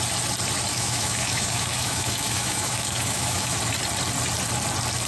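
Bacon sizzling in a screaming-hot cast-iron skillet: a steady frying hiss with small scattered pops.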